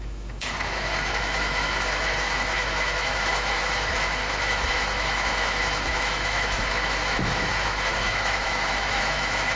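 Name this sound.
small electric motor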